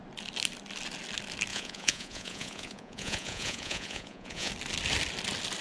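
Thin clear plastic bag crinkling as hands pull it off a small speaker. The crackling comes in several irregular spells with short lulls and sharp ticks.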